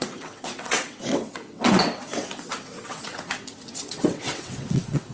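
An English bulldog moving about, with a few sharp clicks and knocks about a second apart in the first half and softer scuffs later on.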